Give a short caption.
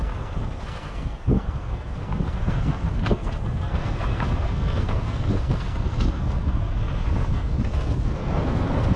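Wind rumbling steadily on a helmet-mounted camera's microphone while a mountain bike rides down a dirt forest trail, with scattered clicks and knocks from the bike rattling over bumps.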